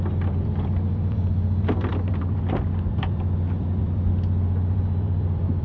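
Fishing boat's engine running with a steady low drone, with a few short clicks and knocks over it.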